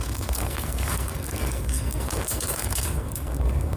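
Wire shopping cart rattling and clicking unevenly as it is pushed along a store floor, over a steady low hum.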